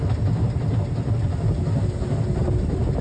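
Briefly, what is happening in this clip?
Steam-hauled narrow-gauge train running along the line, heard from a coach: a steady low rumble of wheels on the rails with irregular small knocks.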